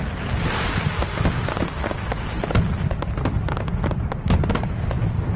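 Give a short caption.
Fireworks display: a dense, continuous barrage of aerial shell bursts, rapid bangs over a steady low rumble.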